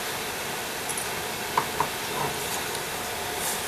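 A couple of faint, short clicks close together about two seconds in, then a soft rustle, from hands handling a brass clock movement.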